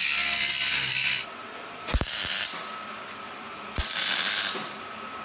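Angle grinder running against the steel frame of a battery box for about the first second and a half. Then two short bursts of electric arc welding, each under a second and starting sharply, as the steel bottom plate is tack-welded on.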